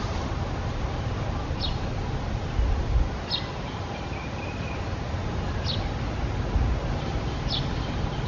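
Outdoor ambience: a bird giving short, high chirps about every two seconds over a low rumble that swells now and then.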